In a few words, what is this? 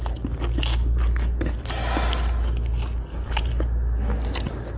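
chewing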